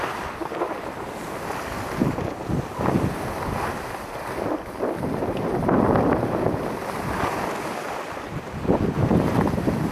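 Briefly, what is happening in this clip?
Skis hissing over groomed snow with wind rushing across the microphone during a downhill run.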